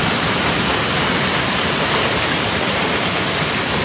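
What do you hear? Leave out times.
Hailstorm: hail and heavy rain pelting the ground in a dense, steady patter.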